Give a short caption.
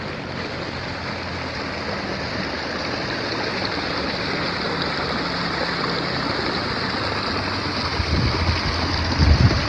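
Water flowing steadily through rice-paddy irrigation channels, a continuous trickling rush.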